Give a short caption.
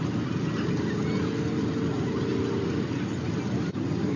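Engines of several off-road rock crawlers and 4x4s running while stopped in line on a rocky trail: a steady low rumble with a few held revs, over faint crowd voices.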